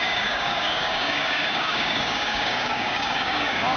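Large stadium crowd making steady noise, many voices blending into one even din.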